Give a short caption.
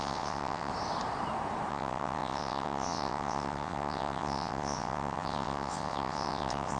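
Small songbirds chirping in quick, repeated short notes over a steady rush of flowing creek water.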